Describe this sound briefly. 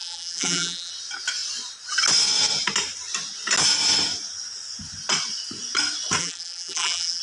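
Steel tyre-lever bars striking and prying against the steel rim of a tubeless lorry wheel, its bead already broken, as the tyre is worked off: a string of irregular sharp metallic clanks with a brief ring, over a steady high background hiss.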